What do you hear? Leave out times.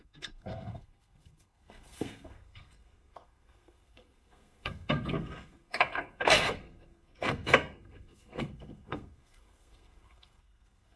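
Hand tools working on car rear suspension parts: bursts of fast, evenly spaced clicking.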